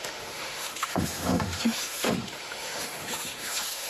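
Wooden canoe paddles stroking through lake water, with a cluster of about four short splashy dips and swirls between one and two and a half seconds in, over a steady background hiss.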